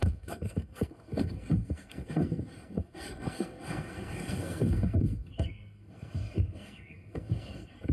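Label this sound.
knocking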